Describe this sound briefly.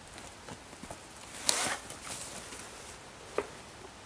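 Footsteps on the forest floor.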